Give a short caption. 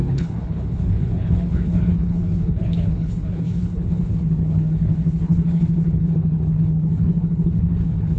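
Toyota Camry driving at a steady speed, heard from inside the cabin: a constant low road-and-drivetrain drone with a steady hum, which the driver takes for a worn wheel bearing.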